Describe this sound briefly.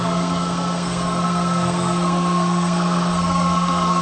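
Rotary table of a Kuraki KBT-11WA five-axis CNC horizontal boring mill turning under power.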